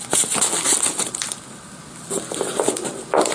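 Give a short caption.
Handling noise from a padded nylon carry bag being searched: irregular rustling, crinkling and short ripping sounds with scattered sharp clicks, as the fabric dividers and packed contents are moved.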